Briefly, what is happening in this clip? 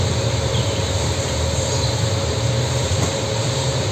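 A steady rushing background noise with a constant mid-pitched hum running under it, unchanged throughout; a few faint short chirps sit on top.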